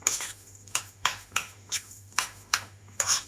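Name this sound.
utensil on plate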